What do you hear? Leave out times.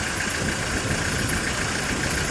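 Safari vehicle engine idling steadily, a low rumble with no change in pitch.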